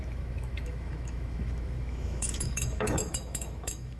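Glass test tubes handled during a liquid transfer: a faint trickle and light ticks as liquid is poured from one test tube into another. Then, from about two and a half seconds in, a quick run of light glass clinks with a high ringing as the tubes touch each other and the rack.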